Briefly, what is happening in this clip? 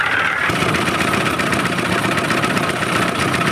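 Concrete mixer running: a small single-cylinder stationary diesel engine drives the rotating drum as it mixes concrete, in a steady unbroken run.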